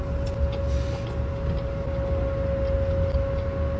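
Steady low vehicle rumble with a constant mid-pitched hum over it, heard inside a car, with a few faint chewing clicks.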